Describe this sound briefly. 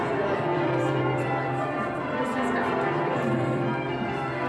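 A ring of twelve church bells rung full-circle in English change-ringing style, heard from the ringing chamber below. The bells strike one after another down the scale, row after row, in a dense, even rhythm.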